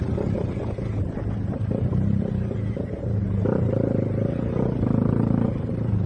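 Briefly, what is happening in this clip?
Motorcycle engine running on the move, its pitch rising and falling with the throttle over a steady low rumble.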